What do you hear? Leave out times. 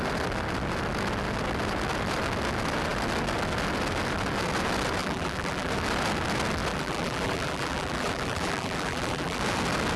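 A car driven at speed on a track: a steady engine note under loud, constant wind rush and buffeting on a small keychain camera's microphone.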